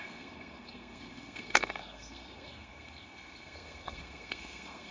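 A clear plastic snap-lock food container is set down on concrete, giving one sharp click followed by a couple of quick rattles a little under two seconds in. Faint high chirps sound in the background.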